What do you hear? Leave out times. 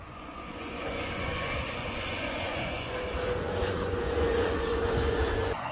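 Jet airliner engines heard from beside the runway as the planes take off and land: a broad rushing noise with a steady whine that slides slowly down in pitch.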